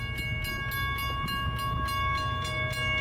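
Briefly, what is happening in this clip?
A railroad crossing signal ringing rapidly and evenly, its tones held steady over the low rumble of a slow-moving or stopped train.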